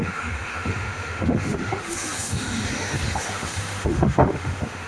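Steady road traffic and engine noise on a busy road, with a few brief voices from the crowd rising above it.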